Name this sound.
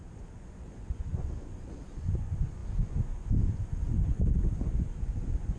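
wind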